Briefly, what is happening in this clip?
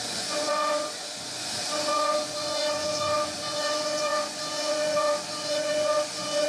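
CNC router spindle whining steadily while its bit routes grooves into a wooden panel, with the hiss of wood being cut.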